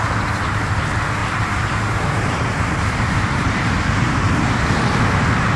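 Steady rushing outdoor background noise with a low hum, with faint soft hoof thuds from a small pony walking on grass.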